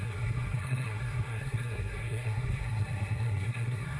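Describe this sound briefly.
Kia Picanto race car's engine working hard, its pitch climbing again and again as it accelerates through the gears.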